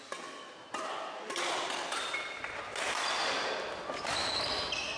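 Badminton rally in a large sports hall: several sharp, echoing racket strikes on the shuttlecock, with short squeaks of sneakers on the wooden court floor.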